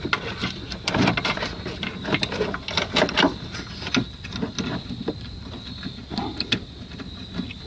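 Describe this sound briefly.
Scattered light clicks, taps and rustles of plastic wiring connectors and cables being handled and pushed into an engine-bay fuse block.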